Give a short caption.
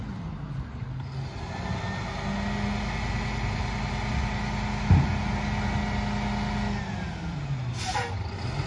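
Rear-loader garbage truck's diesel engine revving up and down in pitch as it pulls away and slows between stops.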